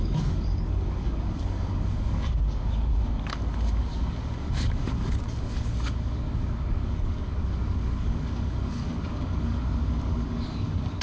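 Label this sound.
plastic container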